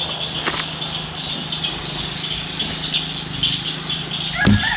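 Steady chirring of insects over a low hum. Near the end comes one sharp thump, and a rooster starts to crow.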